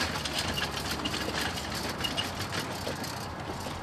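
Rattling of a folding wheeled coffin bier rolled over brick block paving, with scattered clicks and footsteps.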